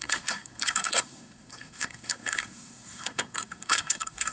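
Plastic Lego parts clicking and clattering as fingers handle a Lego model engine and its clutch mechanism: irregular sharp clicks in two bunches, one in the first second and another near the end.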